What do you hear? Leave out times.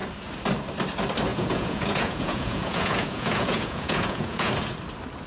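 Heavy earthmoving machinery at work: dense runs of metallic clanks and knocks over a steady low engine drone.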